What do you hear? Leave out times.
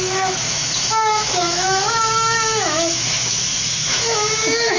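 Handheld shower head spraying water onto a child in a bath chair.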